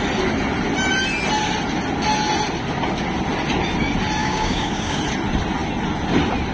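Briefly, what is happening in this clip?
Kartar 4000 combine harvester running, a steady loud mechanical clatter and hum with several short, high metallic squeaks.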